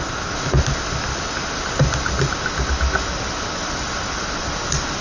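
About four light, sharp clicks from metal tweezers and a welding electrode being handled at a small spot welder, over a steady hiss.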